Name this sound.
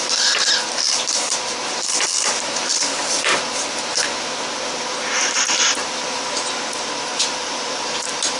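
lamp socket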